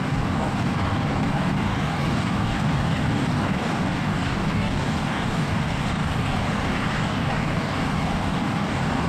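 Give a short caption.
John Deere S780 combine harvesting corn: a steady, even rush of engine and machinery noise with a faint steady whine above it.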